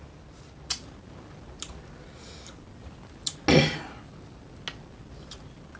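Thin flatbread being torn by hand over a plate of chili: scattered small clicks and crinkles, with one louder rip about three and a half seconds in.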